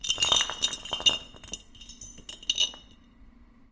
Sound effects > Objects / House appliances
Glass bottle rolling 3
A glass bottle rolling on a concrete floor (in the recycling room). Recorded with a Zoom H1.
Bottle, Concrete, Floor, Glass, Rolling, Wine